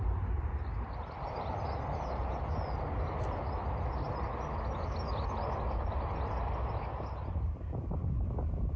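Outdoor ambience with wind rumbling on a phone microphone and faint, short high chirping throughout. A rustling hiss rises from about one and a half seconds in and fades near the end.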